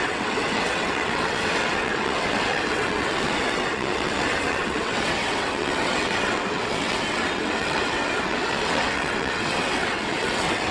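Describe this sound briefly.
Freight train of grain hopper wagons rolling past, steel wheels running on the rails. The noise is steady.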